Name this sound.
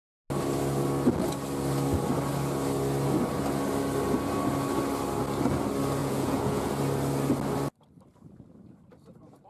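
boat engine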